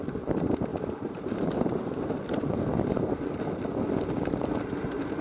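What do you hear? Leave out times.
Modified electric micro scooter being ridden along a road: steady, loud running noise of its electric motor, geared drive and small wheels on tarmac, with wind on the microphone.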